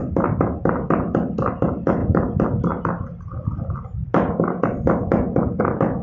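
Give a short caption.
Stone pestle pounding chalk in a stone mortar.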